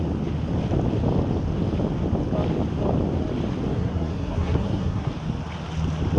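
Wind buffeting the microphone over water rushing and splashing past a moving boat's hull, with a low steady hum underneath.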